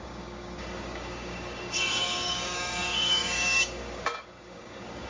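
Jointer motor running steadily, then its cutterhead cutting a wooden block pushed across it: a loud, whining cut of about two seconds starting one and a half seconds in. A sharp knock follows just after the cut ends.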